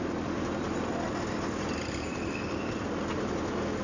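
Ford 8N/9N tractors' four-cylinder flathead engines running at low speed, a steady rattling rumble. A brief high squeal rises over it about one and a half to two and a half seconds in.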